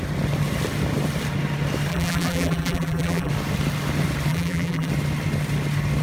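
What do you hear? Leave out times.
A small motorboat's engine running at a steady speed, with water splashing and rushing along the hull and wind buffeting the microphone.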